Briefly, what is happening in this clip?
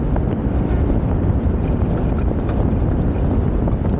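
Austin Champ with its Rolls-Royce four-cylinder engine driving along, the engine and drivetrain running with a whine that rises and falls in pitch with the revs.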